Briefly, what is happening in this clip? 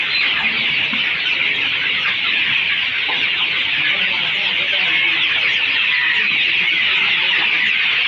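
A large flock of young chickens in a crowded poultry shed, many birds peeping and cheeping at once in a steady, dense, high-pitched chorus.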